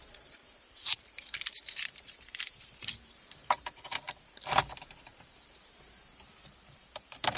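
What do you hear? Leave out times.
Car keys jangling and clicking in short, scattered bursts inside a parked car.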